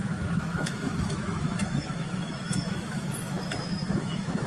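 Steady low engine rumble with a few faint clicks.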